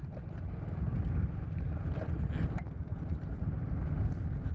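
Motorcycle engine running while riding over a rough dirt track, a continuous low rumble mixed with road and wind noise, getting louder about a second in.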